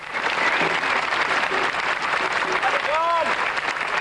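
A crowd applauding, the clapping starting suddenly just after the beginning and keeping on steadily. About three seconds in, a single voice calls out over it.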